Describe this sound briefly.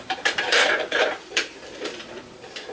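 Objects being handled on a cluttered table: irregular clicks, clatters and knocks.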